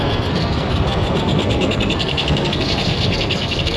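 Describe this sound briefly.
Steady rumble of a car driving along the road.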